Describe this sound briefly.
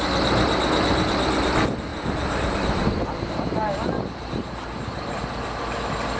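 Heavy construction machinery engines running, an excavator among them.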